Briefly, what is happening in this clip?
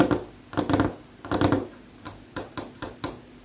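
Long fingernails tapping on a wooden tabletop.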